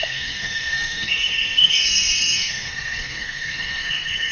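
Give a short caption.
Tropical forest insects.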